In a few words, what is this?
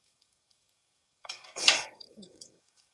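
spatula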